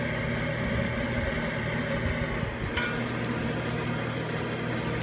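A steady low hum, with a faint click about three seconds in as the ABS wheel speed sensor is seated back in the hub and its retaining bolt is started with a folding Allen key.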